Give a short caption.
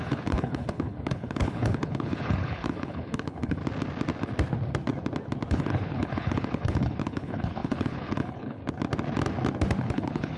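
Fireworks display with aerial shells bursting overhead: a dense, unbroken run of sharp bangs and crackles.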